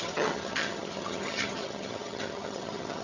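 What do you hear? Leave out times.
Kitchen items being handled at a counter.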